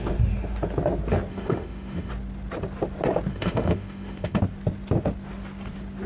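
Plastic pet-door flap in a cardboard box knocking and clicking as a cat is pushed through it and the flap is then pushed by hand: a scatter of clicks and thumps, the loudest about three seconds in.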